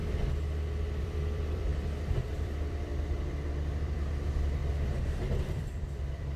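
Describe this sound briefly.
Dennis Trident double-decker bus on the move, heard from the upper deck: a steady low engine drone with road noise and a few brief knocks and rattles from the body.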